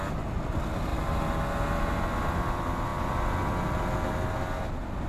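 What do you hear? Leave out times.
1991 Suzuki RGV250 VJ22's two-stroke V-twin, through Arrow exhausts, pulling away and accelerating up through the gears. The pitch climbs, falls back at each gear change.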